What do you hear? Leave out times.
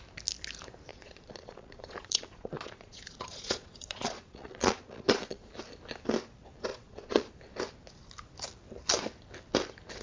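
Close-miked eating: crisp crunching bites and chewing of a chocolate-coated wafer bar and chocolate brownie, between spoonfuls of chocolate ice cream.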